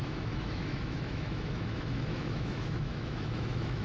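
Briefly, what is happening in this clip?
Steady road and engine noise heard from inside a car cruising at highway speed, a constant low rumble with no change in pace.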